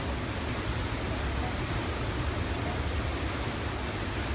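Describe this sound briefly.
The Tanaro river in flood, a torrent of water rushing over its banks: a loud, steady rush with no let-up.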